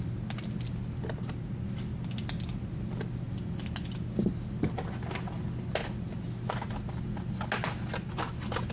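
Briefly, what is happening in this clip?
9mm cartridges being pressed one at a time into a pistol magazine.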